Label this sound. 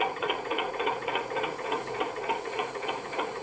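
model excavator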